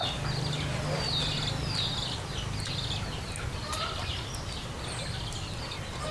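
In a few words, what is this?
bird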